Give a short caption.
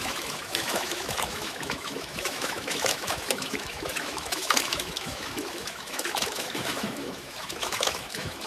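Small lake waves lapping against shoreline boulders: a steady wash of water with irregular little splashes and trickles among the rocks.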